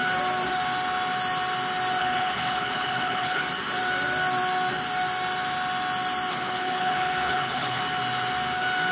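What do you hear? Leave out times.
A CNC router's trim-router spindle running with a steady high whine as its bit carves into a wooden plaque, with the rough cutting noise of the wood throughout.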